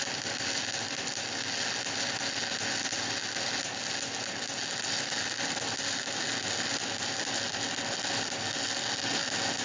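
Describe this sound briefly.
Shielded metal arc (stick) welding with a 1/8" 7018 electrode at 119 amps, DC electrode positive, the arc crackling steadily while running a cover pass on steel pipe.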